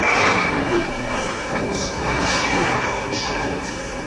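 Scissors snipping through cloth, with indistinct voices in the room.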